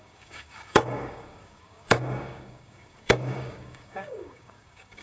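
Wooden mallet striking a timber beam three times, a little over a second apart, knocking a tenon into the mortise of a log pillar to join the wooden house frame. Each blow is a sharp knock with a short ringing decay.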